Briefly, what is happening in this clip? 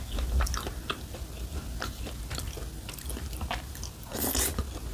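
Close-miked chewing of a mouthful of rosé noodle tteokbokki: soft wet clicks and smacks throughout.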